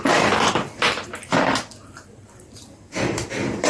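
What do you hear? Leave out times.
Close-up chewing and crunching of slate pencil pieces sandwiched between Lay's potato chips: irregular crisp crunches between quieter chewing.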